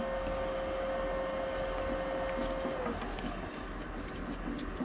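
Milling machine's motor hum, one steady tone that dips and dies away about two and a half seconds in. Then faint clicks and rubbing as a tap held in the drill chuck is turned by hand to start a thread in a round metal part.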